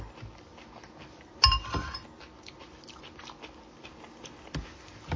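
Close-up chewing of a mouthful of rice salad, with small wet mouth clicks throughout. About one and a half seconds in, a metal fork clinks once against the glass bowl and rings briefly.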